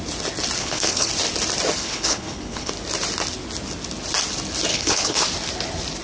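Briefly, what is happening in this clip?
Plastic bubble wrap rustling and crinkling as it is handled and pulled open.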